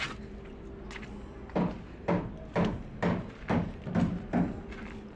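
Footsteps walking on a gritty concrete floor, about two steps a second, over a faint steady hum.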